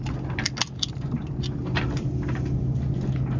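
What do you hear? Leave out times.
A boat engine running steadily with a low, even hum.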